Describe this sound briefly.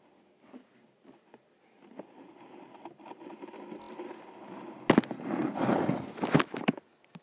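Phone handling noise: irregular sharp knocks and taps with muffled rubbing on the microphone as the phone is moved about and its lens covered.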